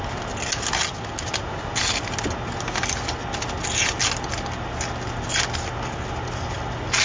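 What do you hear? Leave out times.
Protective paper backing being peeled off clear plastic case pieces by hand: scattered short, scratchy rips and rustles at irregular moments as the paper comes away and the pieces are handled.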